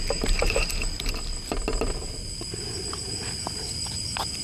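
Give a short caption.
Knife chopping sausage on a wooden cutting board in rapid taps. After a short pause, a stone pestle knocks and grinds chillies, shallots and garlic in a stone mortar. A steady high-pitched whine sits under both.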